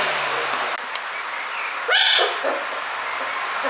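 Samoyed puppy giving one sharp, high-pitched yip with a falling pitch about two seconds in, followed by a couple of fainter short yips: play-barking while wrestling with its littermate.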